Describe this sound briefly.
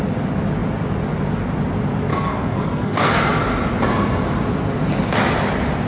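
Badminton rally on an indoor court.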